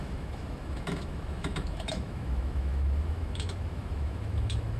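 Scattered light metallic clicks, about half a dozen, from small engine parts being handled. These are the connecting-rod bearings and caps being oiled and fitted onto the crankshaft of a Yamaha 90 hp two-stroke outboard. A faint low steady hum sits underneath.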